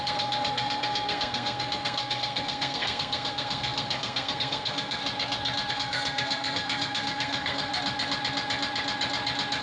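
CM38 piston air compressor of an EN57 electric multiple unit running, a fast, even chugging beat with a steady high whine alongside.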